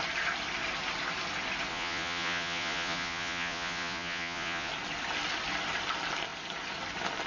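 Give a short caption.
Rohu fish steaks shallow-frying in hot oil in a non-stick pan, with a steady, dense sizzle and crackle throughout as more pieces go in one by one.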